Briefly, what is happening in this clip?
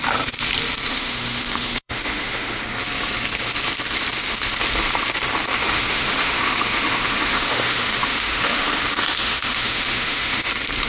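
Breaded okara (soy pulp) patties deep-frying in hot oil in a stainless steel pot: a steady sizzle and bubbling.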